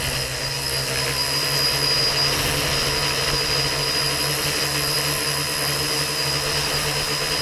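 Motor and propeller of a radio-controlled model aircraft running steadily in flight, heard from the camera on board: a steady drone with a thin high whine above it.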